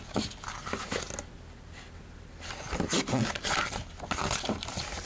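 Pages of a thin softcover picture book being handled and turned: paper rustling and crinkling, light at first and busier and louder in the second half as the pages flip over.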